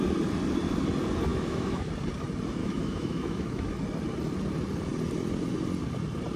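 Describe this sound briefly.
Motorcycle engine running on the move, its sound swelling and easing a few times.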